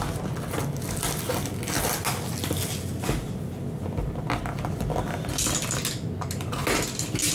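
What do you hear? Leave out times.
Scattered taps, clicks and scrapes as a cardboard trading-card box is cut open and handled.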